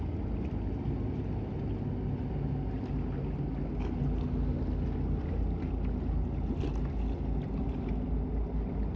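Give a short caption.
Engines of a high-speed passenger catamaran giving a steady drone as it pulls away across the water, with wind on the microphone.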